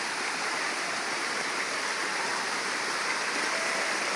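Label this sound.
waterfall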